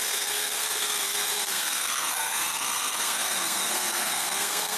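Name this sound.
hacksaw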